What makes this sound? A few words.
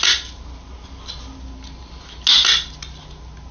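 wire strippers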